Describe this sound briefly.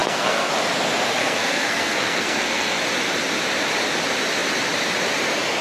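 Waterfall: the steady rush of falling water, even throughout.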